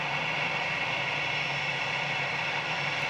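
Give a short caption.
Jet engines of an easyJet Airbus A320-family airliner running at idle as it waits to line up: a steady whine made of several high tones over a low hum.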